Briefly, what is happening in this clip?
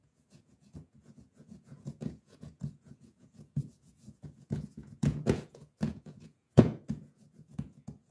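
Hands kneading and patting a ball of pizza dough on a countertop.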